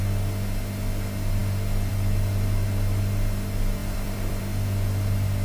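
A steady low electrical hum, with a faint even hiss under it.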